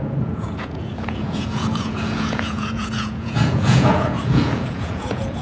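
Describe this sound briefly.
Manual toothbrush scrubbing teeth in quick, rhythmic back-and-forth strokes.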